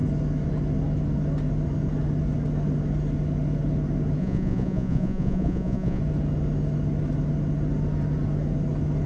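Airliner cabin noise from a window seat: the engines running at a steady hum, with a constant low drone and rumble that does not change.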